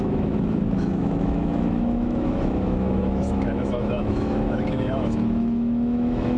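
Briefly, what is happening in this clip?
The BMW 525i E34's 2.5-litre M50B25TU inline-six engine, heard from inside the cabin, pulling hard on track.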